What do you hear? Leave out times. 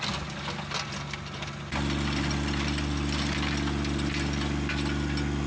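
John Deere 1025R subcompact tractor's three-cylinder diesel engine running steadily under load while it drives a rear rotary tiller through loose garden soil.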